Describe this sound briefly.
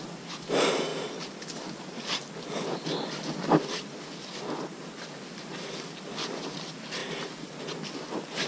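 Footsteps on a muddy, leaf-covered forest trail, with irregular scuffs, crunches and rustling of gear and vegetation.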